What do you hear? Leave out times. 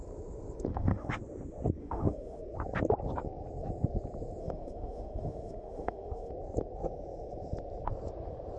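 Waterfall pouring into a shallow rock pool, a steady rush.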